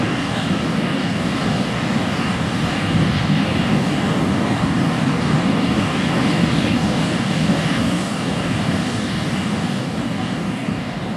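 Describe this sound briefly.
John Deere S790 combine running steadily while harvesting standing corn.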